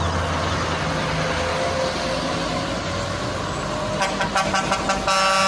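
Heavy trucks' diesel engines rumbling as a convoy passes, then a truck air horn sounded in several short toots about four and a half seconds in and held in one long, loud blast near the end.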